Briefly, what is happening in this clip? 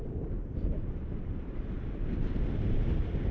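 Wind rushing over a camera microphone on a paraglider in flight.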